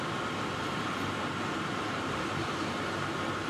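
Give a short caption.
Waste-plastic pyrolysis plant running: a steady, loud machinery noise with a constant high whine over it.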